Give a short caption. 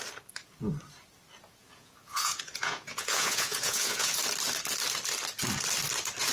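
Close, crackly crunching and rustling from a packet of Wheat Crunchies spicy tomato wheat snacks being handled and eaten. It comes in two spells.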